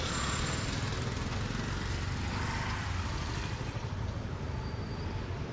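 Busy street traffic: motorbike and scooter engines running as they pass close by, a steady rumble.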